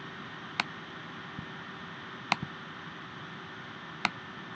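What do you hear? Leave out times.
Steady whirring of the computer recording the screen.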